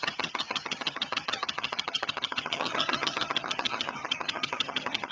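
A person imitating a Lister diesel engine running with their mouth: a steady, fast, even run of beats.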